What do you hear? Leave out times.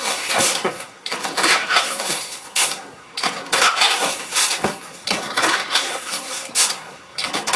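Glass bottles being smashed one after another inside a Tomra T-63 reverse vending machine.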